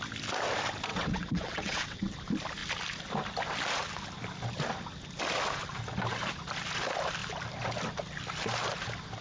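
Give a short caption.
Muddy water being bailed out of a shallow pool with a plastic bucket and basin.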